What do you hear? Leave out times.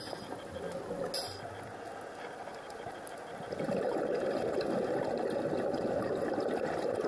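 Muffled rushing water noise picked up by a camera underwater, swelling and dropping back several times, with brief high tones at intervals.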